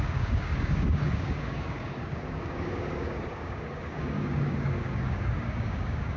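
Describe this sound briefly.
2020 Chevrolet Silverado 2500HD engine idling steadily.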